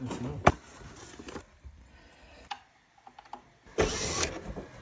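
A cordless drill driver runs in one short burst about four seconds in. A sharp click, the loudest sound, comes just under a second in.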